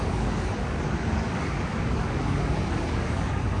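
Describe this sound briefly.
Steady city street ambience: a continuous wash of road traffic noise.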